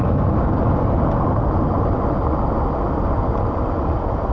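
Distant jet aircraft engine noise: a steady rumble that fades slowly.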